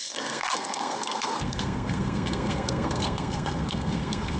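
Scattered light clicks and clinks of bolts, tools and the engine's wired electrical panel being handled, the sharpest about half a second in. A steady low hum sets in about one and a half seconds in.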